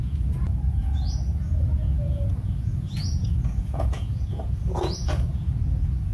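A bird calling three times, one short high note about every two seconds, over a steady low rumble. A single sharp knock about four and a half seconds in.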